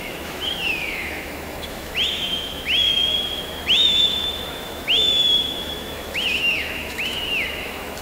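A sheepdog handler's whistle commands directing a herding dog working sheep: a series of about eight whistled notes, two falling glides first, then four longer notes that rise and hold, then two shorter notes that drop away near the end.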